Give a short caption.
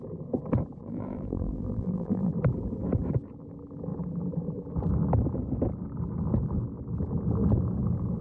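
Muffled underwater rumble of a manual pool vacuum head being pushed along the pool floor, its hose drawing water under the pool pump's suction, with a faint steady hum and frequent clicks and knocks. The rumble drops away briefly a few times.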